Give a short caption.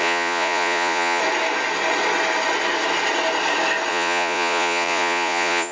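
A 7x12 horizontal metal-cutting bandsaw runs and cuts through metal stock: a steady, loud whir with a hum from the motor.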